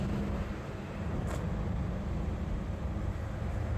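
Low, steady outdoor rumble with one faint click about one and a half seconds in.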